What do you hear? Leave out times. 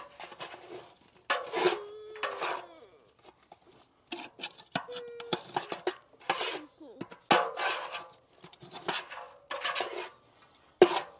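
Flat metal ash tool scraping and stirring wet ash mixed with clay oil-dry absorbent across the steel floor of a fire pit, in irregular short strokes with gritty scrapes and metal clinks.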